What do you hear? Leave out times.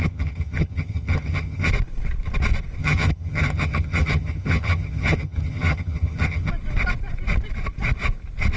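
Wind buffeting the microphone of a rider-worn camera on a cantering horse, a heavy low rumble, with the horse's hoofbeats on sand pulsing in an even rhythm underneath.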